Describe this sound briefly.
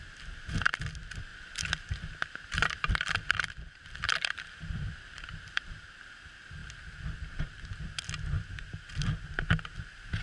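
Storm wind buffeting the microphone on a ship's deck in heavy seas, in irregular gusty surges, with a steady high whistle of wind underneath.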